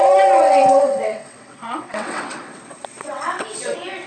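A toy electric train's horn sounding a steady two-note chord that cuts off about a second in, with a voice rising and falling over it; then voices and a few light knocks.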